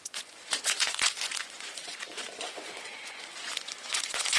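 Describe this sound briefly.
Plastic cling-film wrapping crinkling and tearing as a knife cuts open a hand-held bundle of dried marijuana. Irregular crackles.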